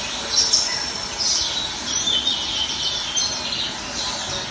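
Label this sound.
bird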